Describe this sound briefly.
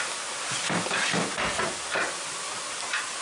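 Several light knocks and taps.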